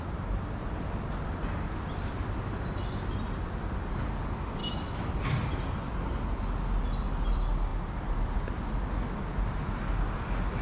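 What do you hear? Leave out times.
City street traffic.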